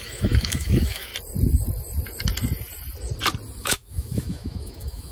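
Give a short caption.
Mossberg 51 semi-automatic .22 rifle.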